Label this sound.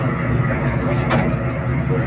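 car traffic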